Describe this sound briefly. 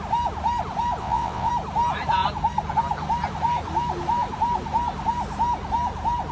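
Ambulance siren in a fast yelp.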